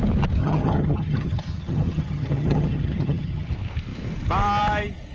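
Heavy wind buffeting on the microphone of a camera moving along with a bicycle ride, with scattered light knocks and rattles. Near the end a voice briefly speaks.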